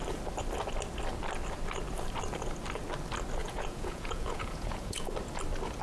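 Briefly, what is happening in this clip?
Close-miked chewing of braised kimchi stew with pork and rice: continuous wet mouth clicks and soft crunches of the kimchi.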